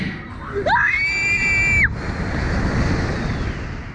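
A sharp knock as the reverse-bungee slingshot ride is released, then a girl's scream that rises and holds high for about a second before cutting off, followed by wind rushing over the microphone as the seat shoots upward.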